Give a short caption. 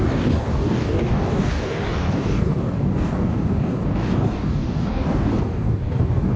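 Snowmobile engine running at speed, mixed with heavy wind buffeting on the microphone.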